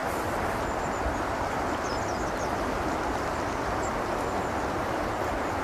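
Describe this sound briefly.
Steady rush of flowing river water.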